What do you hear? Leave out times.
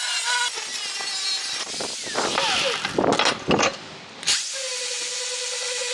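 Angle grinder running and grinding steel: a steady high-pitched whine that sags slightly in pitch under load.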